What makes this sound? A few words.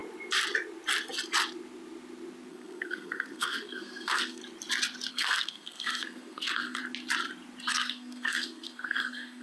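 footsteps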